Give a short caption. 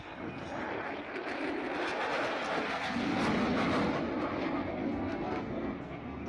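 Military aircraft flying past the crowd.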